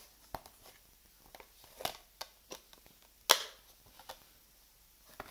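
Handling of a Blu-ray case and its packaging: a series of sharp plastic clicks with light rustling, the loudest click about three and a half seconds in.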